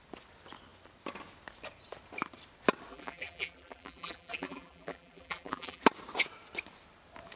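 Tennis rally on a hard court: sharp pops of a tennis ball struck by rackets and bouncing, among the players' footsteps on the court. The loudest hits come about two and a half and five and a half seconds in.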